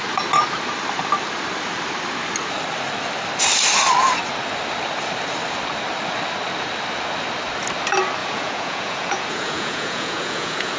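Steady hiss with a few clicks, a short loud rush of water poured into a metal pot about three and a half seconds in, then small glass clinks of corked glass spice vials in a metal tin, three times near the end.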